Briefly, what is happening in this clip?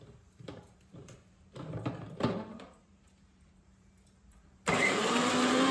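A few clinks and knocks of a steel mixer-grinder jar being handled and set in place.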